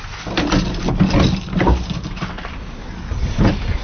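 Keys jangling with several clicks and knocks as a padlock is unlocked and a caravan's plastic front locker lid is opened.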